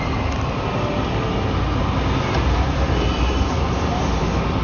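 Steady low rumble of motor vehicles running nearby, with a few faint clicks as a long socket wrench is turned on a bolt on the engine's crankcase cover.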